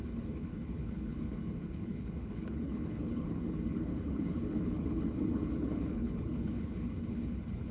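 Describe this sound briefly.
Steady low rumble and hum inside the cabin of a Boeing 737-800 taxiing, from its CFM56-7B engines at taxi idle and its wheels on the taxiway.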